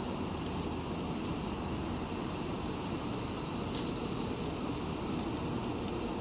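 Steady high-pitched insect chorus, unbroken and even in level, over a faint low rumble.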